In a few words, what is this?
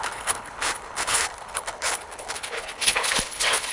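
footsteps in snow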